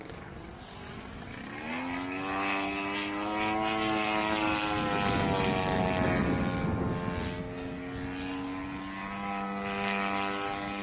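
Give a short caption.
Radio-controlled model Yak aerobatic plane flying overhead, its engine and propeller buzzing and rising and falling in pitch as it manoeuvres.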